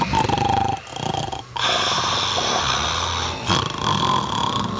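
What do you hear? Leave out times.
A dog grunting and snorting close up as it wriggles and rubs itself on its back on the floor.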